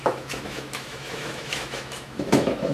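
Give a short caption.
Close-miked chewing of a loaded chili cheese hot dog: soft wet mouth clicks and smacks.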